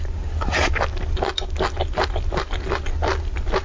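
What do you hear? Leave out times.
Close-miked chewing of spicy chicken feet: continuous wet crunching, biting and smacking.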